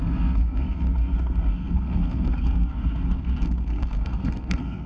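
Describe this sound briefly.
Steady wind rumble and buffeting on a handlebar-mounted action camera as a mountain bike rolls along a gravel track on knobby tyres, with scattered short rattles from the bike jolting over the surface.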